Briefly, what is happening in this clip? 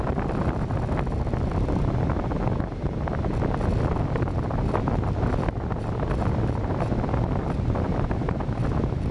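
Steady rush of wind across the microphone of an RC plane's onboard camera as the plane glides with its motor throttled to zero.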